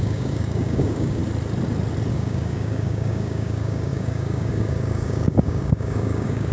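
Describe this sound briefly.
Steady engine hum of a moving road vehicle.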